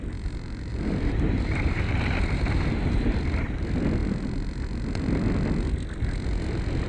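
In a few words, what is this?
wind noise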